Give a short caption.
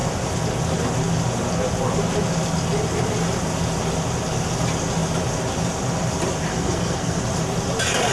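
Restaurant kitchen: metal pans and utensils clinking and clattering over a steady low hum.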